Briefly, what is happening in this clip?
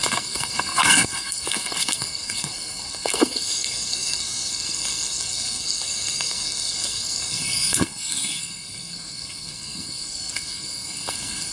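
Knife slicing a shallot on a plastic cutting board.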